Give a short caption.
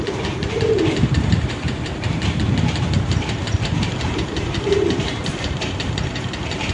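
Caged pigeons cooing.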